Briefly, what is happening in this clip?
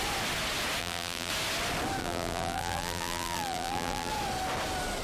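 Small FPV racing quadcopter's brushless motors whining close up, the pitch wavering up and down as the throttle changes.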